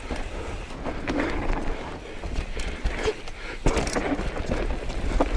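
Mountain bike descending a rough trail: a steady low rumble with repeated sharp knocks and rattles as the bike goes over rocks and roots.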